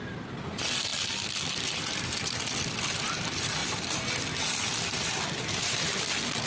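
Thin plastic bag crinkling and rustling as it is handled over a foam food box, starting suddenly about a second in.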